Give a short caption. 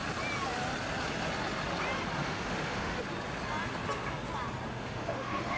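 Large truck's diesel engine running steadily as it drives slowly past.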